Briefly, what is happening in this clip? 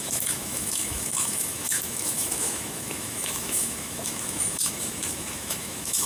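Wet, sticky clicks and squelches of fingers mixing rice with curry on a metal plate, mixed with chewing and lip smacks, coming irregularly throughout.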